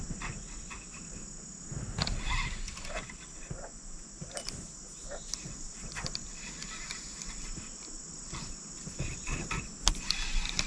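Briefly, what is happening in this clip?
Scattered soft clicks, knocks and rustles from hands working a spinning rod and reel while casting and retrieving a wacky-rigged soft-plastic worm.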